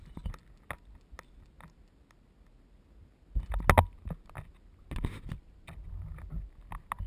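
Handling noise from a GoPro on a rope being swung over and lowered into a concrete well: a run of clicks, knocks and scrapes as it bumps the concrete rim, loudest about halfway through.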